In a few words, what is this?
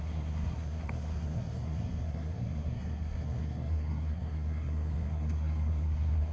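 engine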